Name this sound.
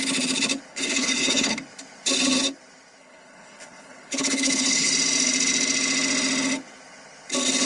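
wood lathe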